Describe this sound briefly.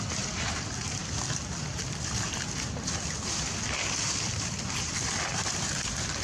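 Outdoor ambience of a steady high hiss, full of frequent short crackles and clicks from macaques moving over dry fallen leaves.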